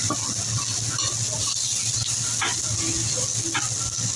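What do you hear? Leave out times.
Sliced onions and garlic sizzling in hot oil in a metal wok, with a metal spatula scraping and clicking against the pan as they are stirred. The sizzle is steady, and the spatula strikes come at irregular moments throughout.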